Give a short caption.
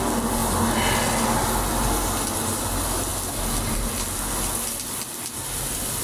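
Green peppers and tomato slices sizzling on an electric griddle, a steady hiss.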